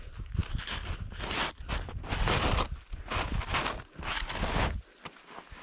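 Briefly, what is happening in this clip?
Irregular crunching and scuffing of snow as a skier shifts about on a steep slope of deep snow.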